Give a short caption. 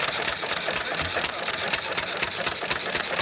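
Old single-cylinder hit-and-miss engine with twin flywheels running.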